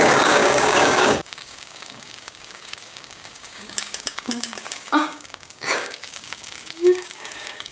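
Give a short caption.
Coffee beans rattling into a hand-cranked coffee mill.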